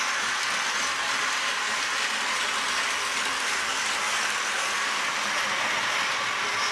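Lionel O-gauge James LionChief model locomotive running on its track: a steady whir of the electric motor and gearing with its wheels rolling along the rails.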